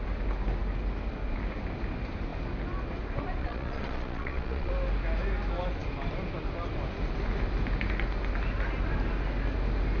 Hualien Station, Hualien City - soundwalk
Messages broadcast station, From the station platform, Via underground passage, Then out of the station, Binaural recordings, Zoom H4n+ Soundman OKM II